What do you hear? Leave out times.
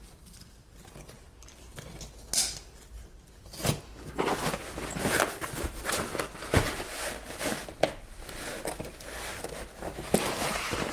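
Close handling noises: irregular rustling, crinkling and clicks, as of gear or packaging being handled.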